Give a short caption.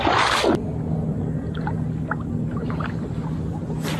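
Legs wading through shallow seawater, a swishing slosh with each stride.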